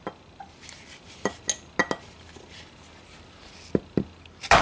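Light metal clicks and clinks as a valve keeper remover tool is seated on a valve spring retainer of a cylinder head, then a hammer strikes the tool near the end: one hard, ringing whack that drives the spring down and frees the valve keepers.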